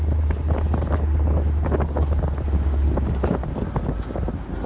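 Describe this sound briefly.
Open off-road buggy driving on a bumpy dirt road, heard from aboard: engine rumble and wind on the microphone, with many short scattered knocks and rattles.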